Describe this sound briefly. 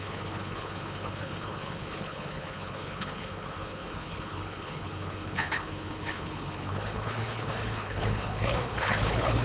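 International 955 tractor's diesel engine running steadily at low revs under the load of its crane lifting a fertiliser bag.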